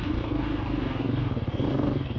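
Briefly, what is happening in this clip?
Husqvarna enduro motorcycle engine running under load on a rough trail, its revs rising and falling with the throttle.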